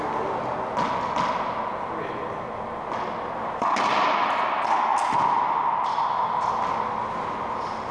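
A racquetball rally: sharp cracks of the ball off the racquet and the court walls, ringing in the enclosed court, the loudest pair about four seconds in, with a few more hits after.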